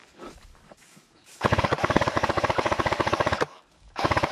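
Airsoft electric rifle firing on full auto: one burst of about two seconds, then a shorter burst of under a second.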